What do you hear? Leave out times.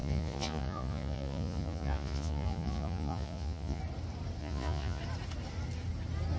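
Busy street-food market ambience.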